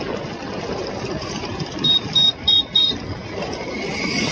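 Wind and road noise from riding an electric scooter, rushing over the microphone, with four short high beeps about two seconds in.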